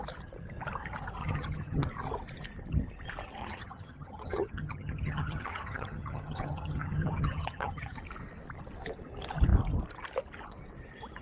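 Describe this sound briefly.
Inflatable Intex Challenger kayak being paddled along a creek: irregular paddle strokes splashing and dripping, with water lapping at the hull.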